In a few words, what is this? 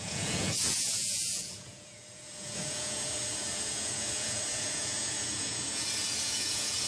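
CNC router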